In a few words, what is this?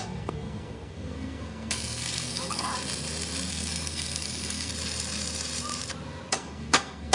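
welding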